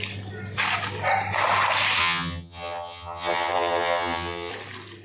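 Water thrown from a metal bucket, splashing onto a concrete floor and the bare base of a wall in three rushing throws that fade away. The surface is being wetted before cement plaster is applied.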